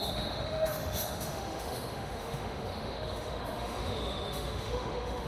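Basketball game on a hardwood gym floor: a ball bouncing with sharp thumps, the sharpest about half a second in, and short high squeaks over a steady din of voices echoing around a large hall.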